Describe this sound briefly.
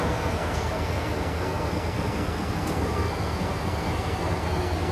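MTR M-Train electric multiple unit running and slowing into a station, heard from inside the car: a steady rumble of wheels on the track.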